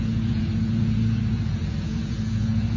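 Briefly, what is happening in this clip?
An engine running steadily at idle, its low hum swelling and easing.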